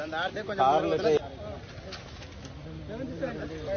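Men's voices in an outdoor crowd, one calling out loudly about a second in, then quieter talk.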